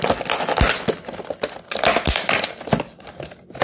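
Stiff clear plastic clamshell packaging being pried and peeled open by hand, crinkling and crackling in irregular sharp snaps.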